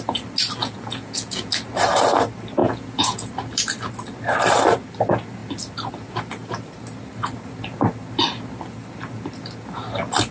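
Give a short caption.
Close-miked eating sounds of mutton curry and rice eaten by hand: wet chewing, lip smacks and mouth clicks.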